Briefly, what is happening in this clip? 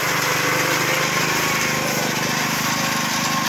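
Honda walk-behind paddy reaper's small engine running steadily while it cuts rice stalks.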